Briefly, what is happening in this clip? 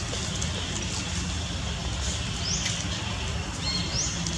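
Outdoor forest ambience.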